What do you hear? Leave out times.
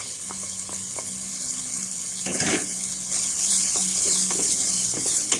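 Sliced onions, curry leaves and green chillies sizzling in hot oil in an enamel pot as a ground spice paste is stirred in with a wooden spoon, which scrapes and knocks against the pot again and again.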